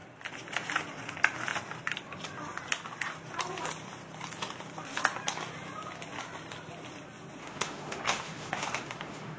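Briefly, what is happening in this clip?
Stiff craft paper being folded into accordion pleats and creased by hand.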